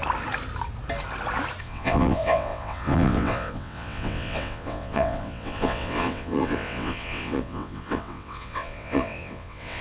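A hot steel knife blade being quenched in oil in an upright steel pipe: the oil crackles and bubbles around it, with sharp clinks of the tongs against the pipe, the loudest about two to three seconds in. This is the hardening quench of the blade.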